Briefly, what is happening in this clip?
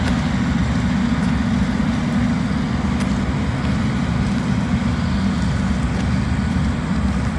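A steady low rumble with no distinct events.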